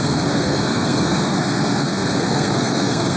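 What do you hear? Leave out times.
Boeing B-17 Flying Fortress's Wright Cyclone nine-cylinder radial engines idling steadily on the ground, a constant loud drone with propellers turning.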